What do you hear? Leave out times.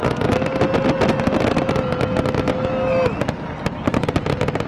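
Aerial fireworks bursting in rapid succession: a dense barrage of bangs and crackles from many shells at once.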